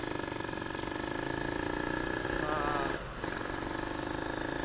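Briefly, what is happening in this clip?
Kawasaki Ninja 150 SS two-stroke single-cylinder engine riding off. It pulses at low revs.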